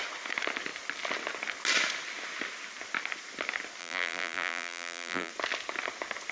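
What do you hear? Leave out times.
Fireworks and firecrackers going off without pause: a constant crackling and popping.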